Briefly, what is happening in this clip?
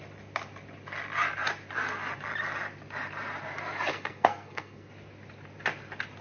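Cardboard toy box and its plastic insert handled as a toy train is slid out.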